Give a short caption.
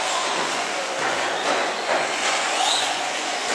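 Electric radio-controlled cars, among them a Traxxas Slash 4x4 short-course truck, running on an indoor track: their motors whine, the pitch rising and falling again and again with the throttle, over a steady noisy background.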